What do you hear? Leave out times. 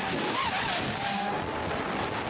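ZMR250 quadcopter's brushless motors and propellers whining, the pitch sliding up and down as the throttle changes, over a constant rush of wind noise.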